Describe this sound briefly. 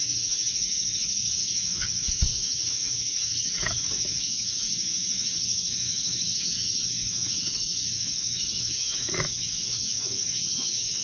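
Steady high-pitched drone of insects singing in chorus.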